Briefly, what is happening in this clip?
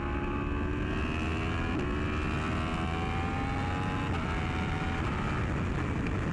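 Yamaha R1M sport bike's inline-four with an SC Project exhaust, running under way, its pitch slowly rising and falling.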